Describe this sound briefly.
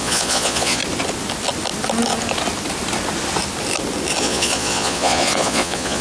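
Knife point carving and reaming the rivet holes in a thin wooden cleaver handle scale: faint, irregular small scrapes and clicks of steel on wood.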